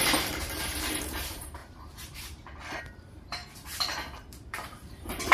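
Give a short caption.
Steel hand tools and hardware clinking and clattering in irregular separate knocks.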